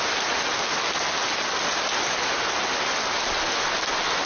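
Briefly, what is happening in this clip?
Steady rain falling: a dense, even hiss with small scattered drop ticks.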